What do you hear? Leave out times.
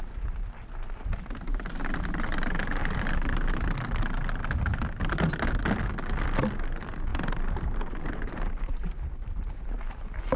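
Mountain bike riding fast down a loose stony trail: tyres crunching over gravel, with frequent sharp rattles and knocks from the bike, and wind rumbling on the microphone.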